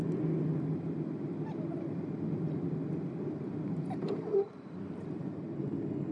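Subaru Forester driving slowly on packed snow, heard from inside the cabin: a steady low rumble of engine and tyres. A short, louder squeak comes about two-thirds of the way through.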